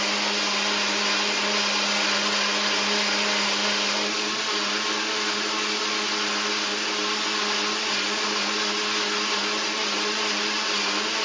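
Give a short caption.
Blender running steadily, blending a smoothie of banana, oats, yogurt, spinach and blueberries with water: an even motor hum over the churn of the mixture.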